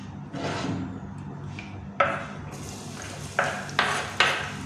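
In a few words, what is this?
frying garlic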